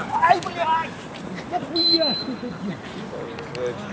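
Football players shouting across the pitch, with a short, thin, high whistle tone about halfway through.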